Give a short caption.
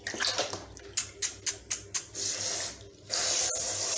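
Handheld shower head spraying water steadily onto a rabbit's coat and into a basin of water, wetting the rabbit before shampooing.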